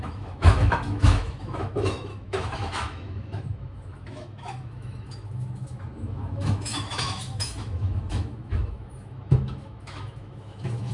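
Stainless steel plates and utensils being washed by hand at a kitchen sink: repeated knocks and clatters of metal on metal, with short spells of rushing noise from the washing, the longest a little after six and a half seconds in.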